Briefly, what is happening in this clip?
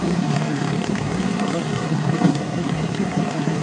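Toronto subway train running at speed through a tunnel, heard from inside the car: a steady rumble of wheels on rails with a constant tone above it and a few sharp clicks.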